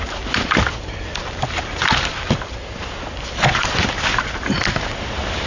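Dry branches and twigs rustling and snapping as they are handled and laid across a log bed frame, with about half a dozen sharp cracks at irregular intervals, and footsteps crunching in snow.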